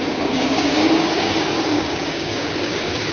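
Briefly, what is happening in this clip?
Märklin H0 model train, an electric locomotive hauling a long rake of Ommi51 hopper wagons, running on the layout: a steady rolling rumble of metal wheels on track with motor hum.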